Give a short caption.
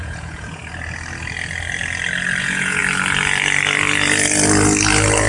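A motor engine passing close by.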